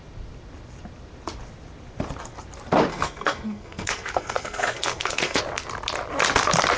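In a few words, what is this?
plastic packaging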